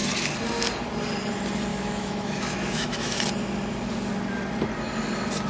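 Paper wrapper of a stick of butter rustling in short bursts as it is peeled off by hand, over a steady low hum.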